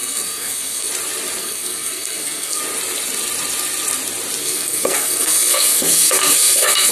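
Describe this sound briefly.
Chicken gravy sizzling in a steel pot, a steady hiss.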